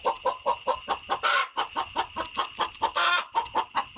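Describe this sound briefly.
Backyard hens clucking.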